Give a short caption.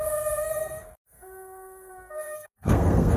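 Diesel locomotive horns sounding in a quick run of spliced clips, each a short blast on one or two steady tones, cut off abruptly between clips. Two of the clips are loud with engine and rail noise under the horn.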